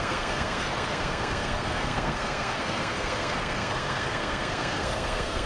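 Steady engine and turbine noise of a cargo-loading operation: a constant rushing hiss with a faint high whine over it, as a Humvee drives up the ramp into a large military cargo jet.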